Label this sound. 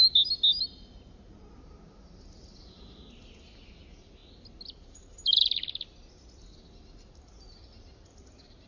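bird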